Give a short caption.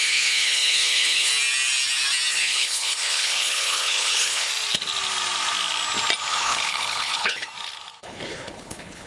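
Electric angle grinder grinding the edge of 4-inch by 1/4-inch flat steel stock, beveling it: a loud, steady grinding screech over the motor's whine.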